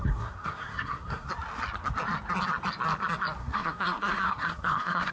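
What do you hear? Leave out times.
A flock of Aylesbury ducks quacking.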